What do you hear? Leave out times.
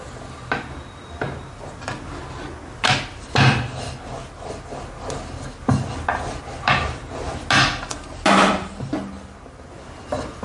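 Rolling pin working dough thin on a round metal board: a low rubbing as it rolls, broken by irregular knocks and clacks where the pin strikes the board, about nine clear ones.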